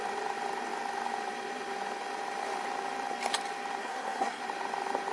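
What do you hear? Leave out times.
A metal blade scraping a blue coating off a phone circuit board's charging-port solder pads, over a steady electrical hum from bench equipment.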